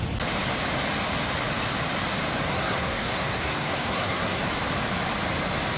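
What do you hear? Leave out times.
Low rumble of wind on the microphone with a few faint high chirps.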